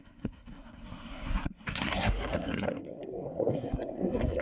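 A person plunging into water with a chest-mounted camera: knocks and thumps, then a loud splash about two seconds in, followed by muffled gurgling and churning water as the microphone goes under.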